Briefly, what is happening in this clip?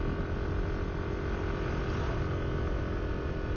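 A road vehicle's engine running on the move over a steady low road and wind rumble.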